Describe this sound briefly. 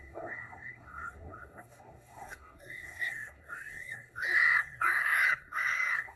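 Two-week-old Labrador retriever puppies whining and squealing in a string of high, wavering cries.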